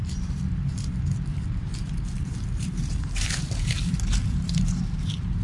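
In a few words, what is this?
dry leaves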